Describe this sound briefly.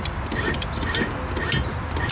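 Electric anchor winch hauling a stainless steel anchor up to the bow roller, with a run of clicks and metal knocks.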